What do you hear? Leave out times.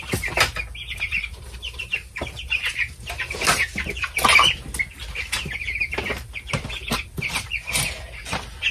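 Baby chicks peeping continuously in a brooder.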